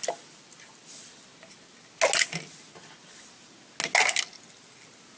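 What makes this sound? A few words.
marbles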